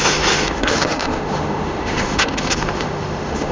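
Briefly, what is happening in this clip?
Close handling noise: fingers rubbing and knocking against the recording device, with cloth rustling and three sharp clicks at irregular intervals.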